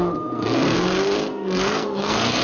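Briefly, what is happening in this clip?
Triumph Speed Triple motorcycle and Ford Mustang Cobra engines revving hard, their pitch rising and falling again and again, with tyres squealing as they drift.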